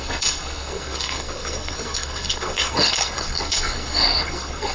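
Close-up chewing and biting of fried chicken: scattered sharp crunches and wet mouth clicks, a few stronger ones about three seconds in.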